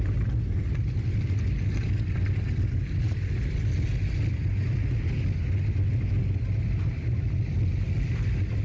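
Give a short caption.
Steady low rumble of a car on the move, heard from inside the cabin, with wind buffeting the microphone.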